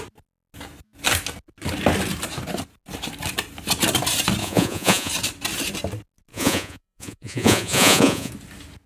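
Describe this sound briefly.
Cardboard carton being opened by hand: flaps pulled open and folded back.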